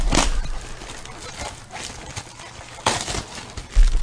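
Plastic shrink-wrap on trading card boxes crinkling and rustling as the boxes are handled and shuffled, with sharp rustles about half a second in and again about three seconds in.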